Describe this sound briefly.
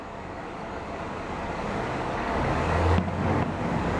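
Fireworks going off in a quick run of bangs and crackles.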